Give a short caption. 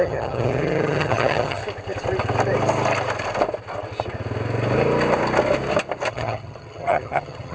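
Polaris side-by-side engine running at low speed, swelling and easing with the throttle over a rough trail. Branches and brush scrape and snap against the machine as it pushes through.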